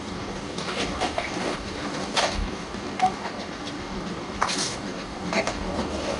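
A metal spoon stirring chicken in a metal pan on a gas stove, scraping and clinking against the pan in scattered strokes over a steady low hum.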